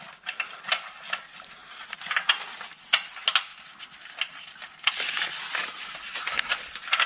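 Scattered light clicks and taps of gloved hands working at an oil pan's drain plug while refitting it after draining, with a stretch of paper-towel rustling a little past the middle.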